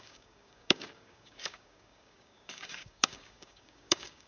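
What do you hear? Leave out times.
Hatchet chopping dry branches into kindling against a log.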